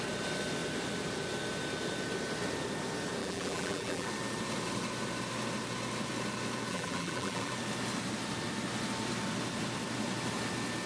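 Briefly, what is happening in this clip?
Rice flour milling machine with an 11 kW motor running and grinding rice into fine flour: a loud, steady, unchanging machine noise with a few faint steady tones above it.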